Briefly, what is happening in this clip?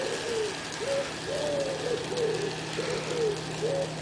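Garden-scale model diesel locomotive running along its track with a steady mechanical hiss of motor, gears and wheels.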